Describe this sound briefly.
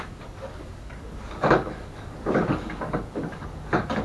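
Hard plastic rear body shroud of a mobility scooter being gripped, shifted and lifted off the frame: a string of irregular knocks, clunks and rattles.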